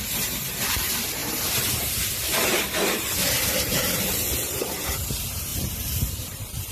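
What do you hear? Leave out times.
Pressure washer's high-pressure water jet hissing as it sprays the inside of a backhoe loader's cab, over a steady low hum.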